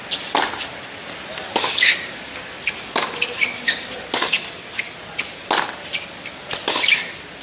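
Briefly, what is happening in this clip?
Tennis rally on a hard court.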